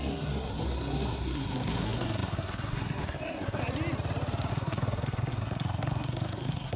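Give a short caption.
A small engine running steadily at low speed, with faint distant voices over it.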